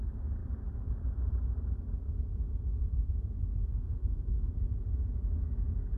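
Steady low rumble of strong tornado wind, a continuous deep roar with no distinct knocks or tones.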